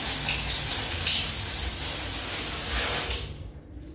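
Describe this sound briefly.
Water spraying from a handheld shower sprayer onto the plastic dust bin and filter grille of an Electrolux vacuum cleaner, splashing as it rinses them.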